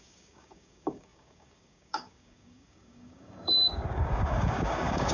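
MEACO dehumidifier switching on: three light clicks, then a single short high beep about three and a half seconds in as the power button is pressed, after which its fan starts up and runs with a steady rush of air.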